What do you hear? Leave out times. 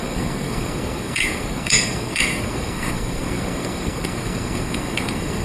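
Shotgun parts clicking together as the gun is reassembled.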